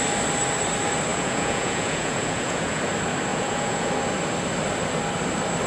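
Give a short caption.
Steady turbine whine of a parked jet airliner over a rushing noise, two fixed tones, one middling and one high.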